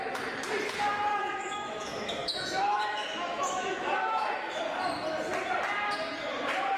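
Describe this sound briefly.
A basketball bouncing and being dribbled on a hardwood gym floor, many short knocks through the whole stretch, with shouts and chatter from players, benches and spectators echoing in the large gymnasium.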